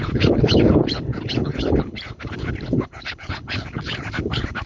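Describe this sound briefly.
Chukar partridges calling with rapid runs of clucking notes.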